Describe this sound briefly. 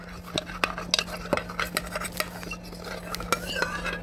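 Spoon stirring thick dal in a cooking pot.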